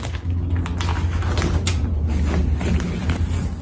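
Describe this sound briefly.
Yellow masking tape being peeled off a truck cab's drip rail in short, irregular rips, with the crinkle of the pulled tape crumpled in a gloved hand; it is being stripped while the seam sealer is still wet.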